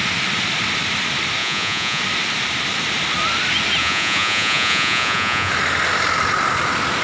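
Steady rushing of floodwater pouring through the open gates of a dam and churning in the channel below.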